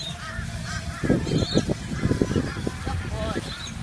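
A person laughing in a run of short, quick bursts that start about a second in and go on for a couple of seconds, amused at the pony's sneezing.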